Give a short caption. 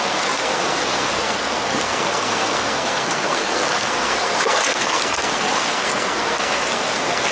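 Fast-flowing, swollen muddy river rushing steadily, with several sharp splashes as a long wooden pole is plunged into the water.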